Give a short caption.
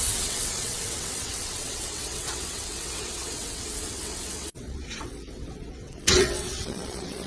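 Turbot sizzling on a hot charcoal grill.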